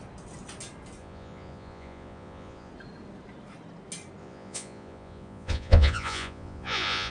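Wooden double door being worked open: a few small clicks of the latch and bolt, then a heavy thud about five and a half seconds in as the door is shoved, followed by a wavering creak from the hinges.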